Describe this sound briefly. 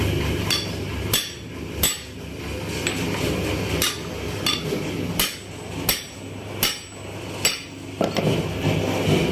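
Hammer striking steel in irregular sharp blows, some in quick pairs, while a motorcycle crankshaft's flywheel halves and connecting rod are driven together on a steel jig. A steady low hum runs underneath.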